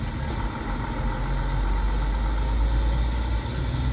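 Semi truck's diesel engine pulling under load as the truck moves off and turns onto the road, heard from inside the cab. Its low hum grows louder and heavier from about half a second in.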